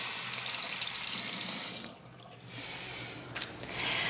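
A steady hiss, like running water, that drops out for about half a second around one and a half seconds in and then resumes more faintly.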